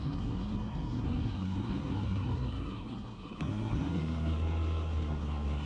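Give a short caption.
Honda four-stroke tiller outboard running the boat along at speed, a low engine drone with the wash of water.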